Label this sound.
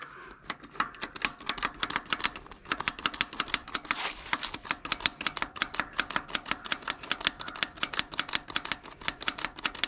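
hand tool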